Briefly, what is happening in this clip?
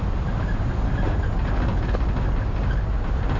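A car driving along a road.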